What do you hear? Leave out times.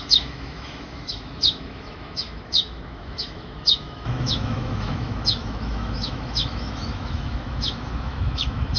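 Eurasian tree sparrows chirping.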